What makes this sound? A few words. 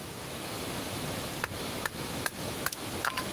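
knocks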